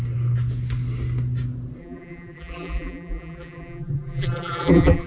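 A man sniffing a glass of beer to judge its aroma: several long breaths in through the nose, then a short sharp click about four and a half seconds in. A steady low hum runs underneath.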